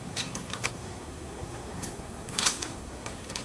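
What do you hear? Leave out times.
LEGO Technic plastic parts clicking and snapping together as body panels are pressed on by hand.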